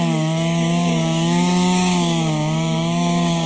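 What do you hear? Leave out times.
Husqvarna 545RX brushcutter's two-stroke engine running at high revs under full throttle, with a brief dip.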